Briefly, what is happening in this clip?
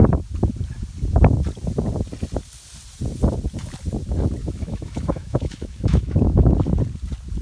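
Shovel digging, scraping and slapping wet mud and clay in uneven strokes.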